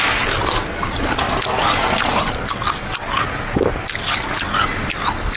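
Snow being bitten and chewed close to the microphone: irregular crisp crunches and crackles.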